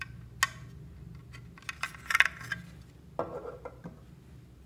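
Hard plastic clicks and clinks from a small plastic makeup compact being handled and opened: a single sharp click early, then a quick run of clicks and rattles about one and a half seconds in, followed by a short scrape about three seconds in.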